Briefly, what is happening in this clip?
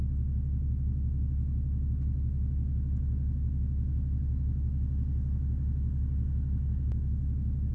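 Straight-piped 6.7-litre Cummins inline-six turbo diesel in a 2017 Ram 2500 idling steadily with a deep low rumble, heard from inside the cab.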